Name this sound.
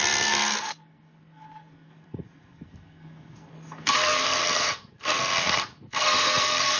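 impact wrench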